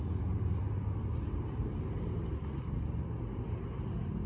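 Steady low rumble of distant vehicles.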